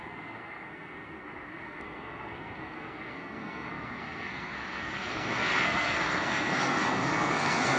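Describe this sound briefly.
Boeing 737-800's CFM56-7B turbofan engines at approach power as the airliner passes low overhead on final approach, gear down.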